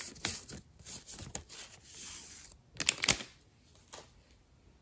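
Baseball trading cards being handled: a stack of cards rustling and sliding against one another in a string of short scrapes, with a louder rustle about three seconds in and a light tick near the end.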